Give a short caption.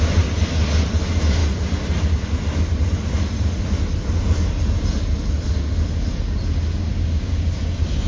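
Freight cars of a Norfolk Southern mixed freight train rolling steadily past close by, their wheels on the rails making a continuous low rumble.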